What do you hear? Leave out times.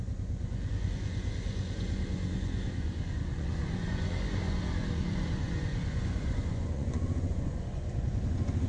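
Quad bike (ATV) engine running and revving under load as it drives through a muddy, water-filled trench, the engine note rising and falling with the throttle.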